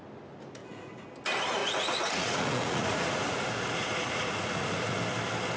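2005 Jeep Liberty's 3.7-litre V6 cranked over about one and a half seconds in, catching almost at once and settling to a steady idle. It is misfiring on cylinders 4 and 6, whose ignition coils have shorted secondary windings.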